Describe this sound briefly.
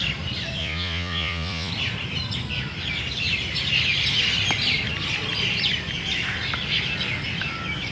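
Many birds chirping and calling together in a dense, continuous chorus, over a low steady rumble.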